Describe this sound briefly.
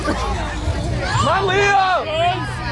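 Spectators chattering.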